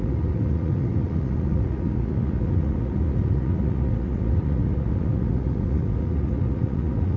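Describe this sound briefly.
Jet airliner cabin noise heard from a window seat during the descent on approach: the steady low rumble of the engines and rushing air, with a faint steady whine held over it.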